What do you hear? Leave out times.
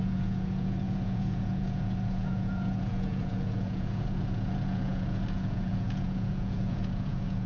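John Deere tractor's diesel engine running steadily under load, driving a New Holland pull-type forage harvester, heard from inside the tractor cab as a constant deep hum with machinery noise over it.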